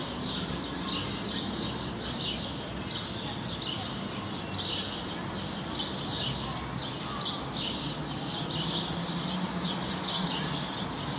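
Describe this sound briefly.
Small birds chirping and singing continuously, many short high calls in quick succession, over a low steady background hum.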